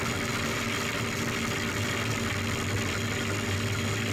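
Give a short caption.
Engine of a camera-carrying RC helicopter running steadily on the ground, picked up close by its onboard camera; the pitch holds level throughout.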